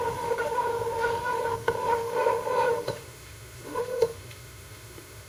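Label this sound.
frying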